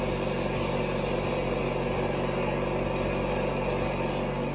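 A motor hum, steady and unchanging, with a low pitched drone throughout.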